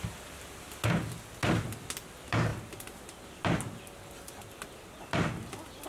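Meat cleaver chopping pig leg on a thick wooden chopping block: five heavy chops at uneven intervals, each a sharp strike into the wood.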